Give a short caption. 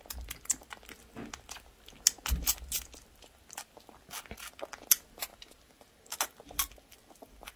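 Baby squirrel suckling formula from a feeding syringe: irregular wet smacking clicks.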